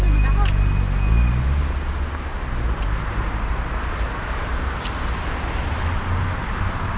berlin, potsdamer str, acoustic traffic light sign at a street crossing
Berlin, Germany